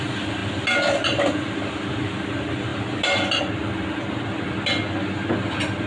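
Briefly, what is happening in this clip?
Metal spoon scraping and clinking against a metal pan and a stainless-steel lunch box as cooked beans are spooned from one to the other: a handful of sharp clinks.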